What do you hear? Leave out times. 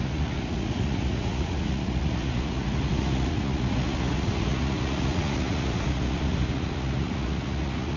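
Heavy ocean surf breaking over rocks: a steady, dense rumble of crashing waves and churning foam.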